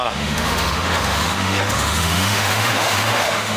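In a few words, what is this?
truck engine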